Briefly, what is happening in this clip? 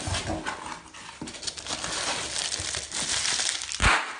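A cardboard shipping box being cut open with a folding knife and unpacked: tape and cardboard tearing, paper packing crinkling and rustling, with scattered knocks.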